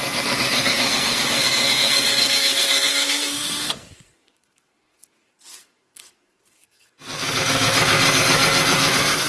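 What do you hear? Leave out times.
Power drill with a half-inch Forstner bit boring into an alder board.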